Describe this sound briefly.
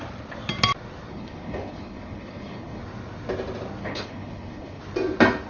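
Kitchen clatter: a wire-mesh skimmer clinking against an enamel pot and a glass bowl as boiled potatoes are lifted out of the water and dropped in, with a few dull thuds.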